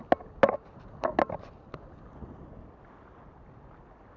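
Small waves slapping and splashing against breakwater rocks: a quick cluster of sharp splashes in the first two seconds, then a steady wash of water and wind.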